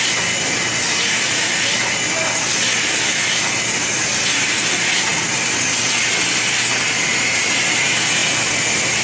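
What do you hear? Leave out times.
Automatic cartoning machine running steadily.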